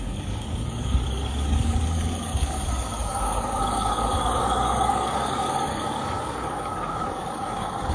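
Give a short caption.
Small live-steam garden-railway locomotive running with its coaches: a steady hiss and running noise, with an irregular low rumble underneath.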